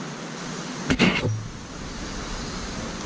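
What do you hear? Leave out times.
Steady rush of water from a mountain stream or waterfall.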